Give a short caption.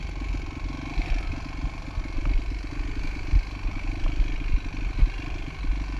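Dirt bike engine running under varying throttle on a rocky trail.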